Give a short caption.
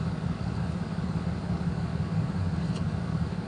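Truck engine idling, a steady low hum heard from inside the cab.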